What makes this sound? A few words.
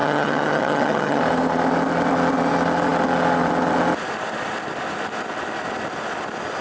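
UTV engine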